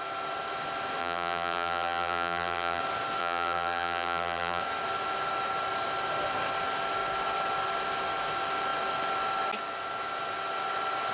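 Mill-drill spindle running with a 5 mm twist drill cutting straight through an aluminium bracket with no pilot hole: a steady motor and drive whine with several fixed high tones, easing briefly about nine and a half seconds in.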